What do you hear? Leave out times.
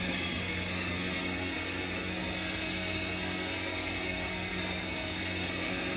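Tow truck engine running steadily.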